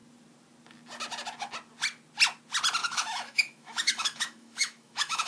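Green-cheeked conure making a string of short chirps and squawks, starting about half a second in.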